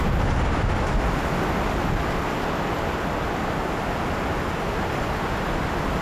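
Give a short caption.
Heavy rain pouring steadily in a rainstorm, with wind rumbling on the microphone.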